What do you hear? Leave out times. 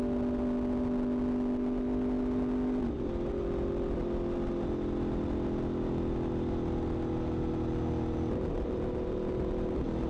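2016 Aprilia RSV4 RF's V4 engine running through an SC-Project CRT exhaust, heard on board at steady cruising revs.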